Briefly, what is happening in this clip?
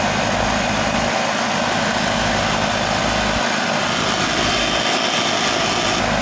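Goodman central air-conditioning condenser running steadily.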